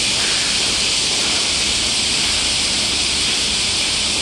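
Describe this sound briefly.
Steady high-pitched hiss of background noise, even throughout, with faint soft rustles now and then.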